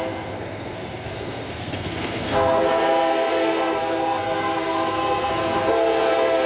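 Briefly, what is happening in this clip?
Diesel freight locomotive horn sounding several blasts in a long, long, short, long pattern, the grade-crossing signal.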